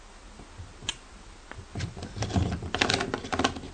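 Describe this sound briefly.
Clicks and knocks of a plastic portable blender jar being handled and lifted off its motor base.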